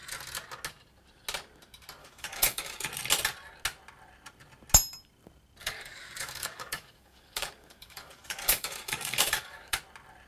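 Steel marbles rolling and clattering through a Gravitrax plastic marble run: rattling runs and clicks on the plastic track pieces, each run ending in a single sharp click that rings briefly. The same sequence of rattles and clicks is heard twice.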